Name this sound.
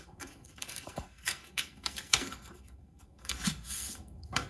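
paper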